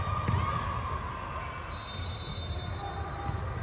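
Basketball bouncing on the court during a game, among short sharp knocks and squeaks and faint voices from players and spectators.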